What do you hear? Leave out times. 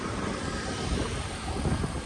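Night street traffic noise.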